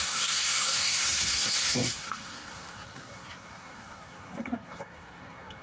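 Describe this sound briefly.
Gas stove burner running steadily under a wok of heating oil, with faint crackles and small clicks.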